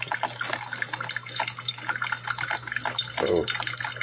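Coffee dripping and trickling into the glass carafe of a drip coffee maker as it brews: quick, irregular drips over a steady low hum. A short hum of a person's voice comes about three and a half seconds in.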